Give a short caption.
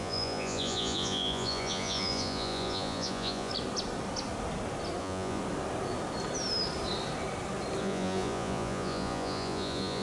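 Wild birds calling and singing.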